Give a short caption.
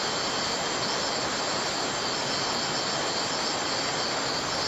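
A steady, high-pitched insect chorus over an even hiss, unchanging throughout.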